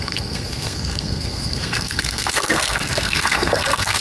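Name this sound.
water splashing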